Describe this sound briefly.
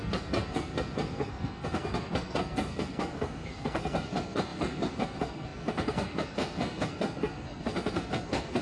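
A long express electric train running through the station tracks, its wheels clicking rapidly over rail joints and points over a steady rumble.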